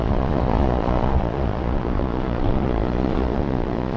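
Sea waves washing against the shore, with wind rumbling on the microphone: a steady wash of noise with no distinct events.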